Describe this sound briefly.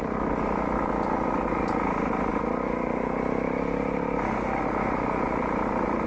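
Enduro motorcycle engine running under load on a gravel trail, its pitch stepping up and down several times as the rider works the throttle and gears.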